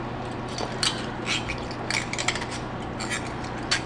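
Metal wire whisk clinking and scraping against a cast iron skillet as it breaks up cold cream cheese among cooked mushrooms and bacon: light, irregular clicks a few times a second, starting about half a second in.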